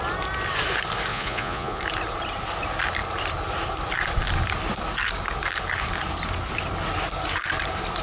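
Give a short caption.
Scattered small wet clicks and squelches from gloved fingers squeezing pearls out of the soft flesh of an opened freshwater river mussel.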